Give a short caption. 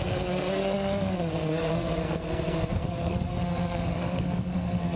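Blade 350 QX quadcopter's electric motors and propellers: after two brief loud bursts.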